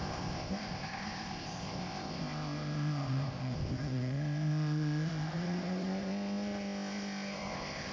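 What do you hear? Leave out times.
Kawasaki sport bike engine running under way, heard from on the bike.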